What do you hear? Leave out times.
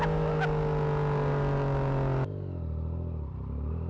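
Yamaha MT-09's 847 cc inline-three engine breathing through an SC Project aftermarket exhaust, heard from the rider's seat while riding. It revs up hard several times, with a quick break and drop in pitch at each gear change.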